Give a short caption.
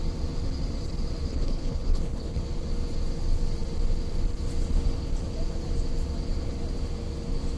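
City bus driving, heard from inside the passenger cabin.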